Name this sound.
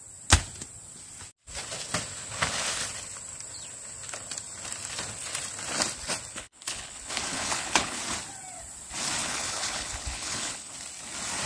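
machete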